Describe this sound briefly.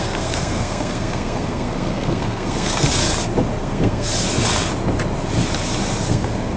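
Gale-force wind buffeting the microphone over the constant rumble of heavy surf breaking on a rocky shore.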